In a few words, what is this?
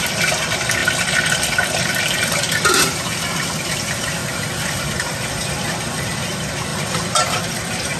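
running water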